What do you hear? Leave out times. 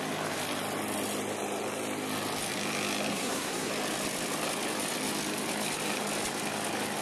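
Bolens mulching push mower's Briggs & Stratton engine running steadily under load while cutting grass. The owner thinks the mower vibrates badly from a bent shaft.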